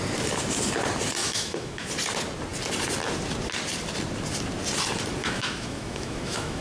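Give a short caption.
Sheet of Kami origami paper crinkling and rustling as it is folded and creased by hand, with irregular crackles throughout.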